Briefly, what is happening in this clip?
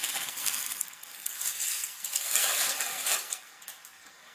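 Plastic noodle packages crinkling and rustling in several bouts as fresh noodles are shaken out into a frying pan, with a few knocks among them.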